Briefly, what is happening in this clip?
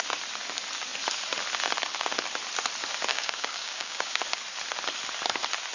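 Steady rain, a dense pattering of many small drop taps.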